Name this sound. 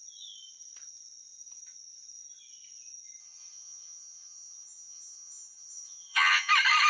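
rooster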